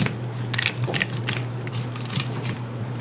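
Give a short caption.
Knife cutting and scraping through a whole salmon on a plastic cutting board.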